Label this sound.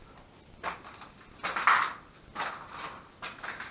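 footsteps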